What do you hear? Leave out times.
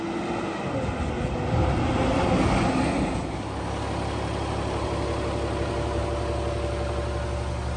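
Cummins ISL9 diesel engine of a front-load garbage truck.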